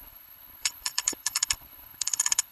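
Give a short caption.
Chef's knife rapidly mincing garlic on an acacia end-grain wood cutting board.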